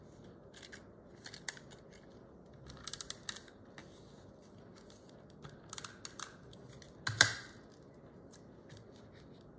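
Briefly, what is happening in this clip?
Small scissors snipping sticker paper in short runs of quick snips.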